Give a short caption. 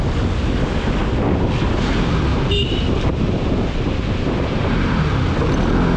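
Motorcycle engine running on the move, its pitch rising and falling several times with the throttle, under a steady loud rush of wind on the microphone.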